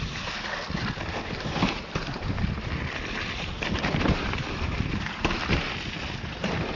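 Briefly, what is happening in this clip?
Wind buffeting the microphone of a mountain bike ride downhill, with tyres rolling over dirt and snow and scattered knocks and rattles from the bike over the rough trail.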